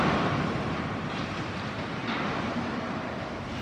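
Rumbling crash noise as a burning construction crane comes down onto a city street. It is loudest at the start and dies away over a couple of seconds into steady traffic noise.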